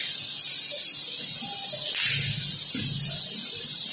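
Adhesive tape torn off the roll in one short, sharp snap about two seconds in, over a faint steady hiss.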